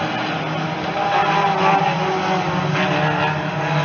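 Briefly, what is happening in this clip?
Several hot saloon stock car engines revving hard together, their pitches rising and falling as the pack laps the oval.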